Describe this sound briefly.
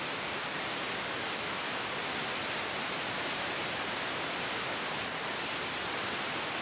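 Loud, steady static hiss from a videotape where no signal was recorded.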